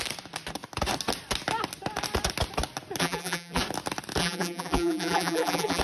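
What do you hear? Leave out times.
Fireworks going off in quick succession: many sharp bangs and pops, one after another.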